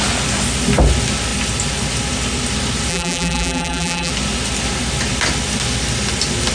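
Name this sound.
frying garlic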